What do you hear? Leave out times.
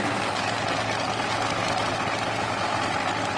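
Drag race cars' engines running loudly at the starting line, idling without launching.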